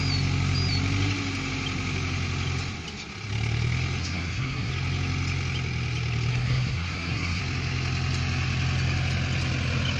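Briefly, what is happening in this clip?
Solis 60 HP tractor's diesel engine running steadily under load while pulling a rotary hay rake.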